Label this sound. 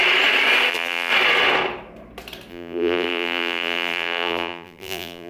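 blender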